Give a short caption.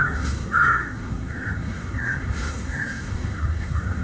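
A crow cawing.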